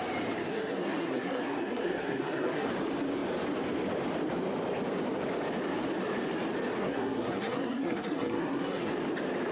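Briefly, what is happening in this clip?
Class 66 diesel locomotive, with its two-stroke V12 engine, approaching and passing, its engine note rising as it nears. A long rake of loaded container flat wagons follows.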